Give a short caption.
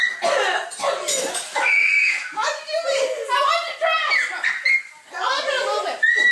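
Several young girls' voices talking and crying out over each other, the words unintelligible.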